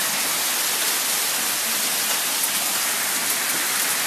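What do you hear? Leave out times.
Heavy rain mixed with hail coming down, a steady hiss.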